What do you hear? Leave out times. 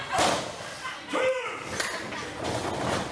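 Wrestlers slamming onto a wrestling ring mat: several heavy thuds of bodies hitting the padded boards.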